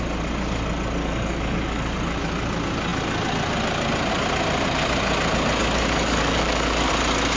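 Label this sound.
diesel engine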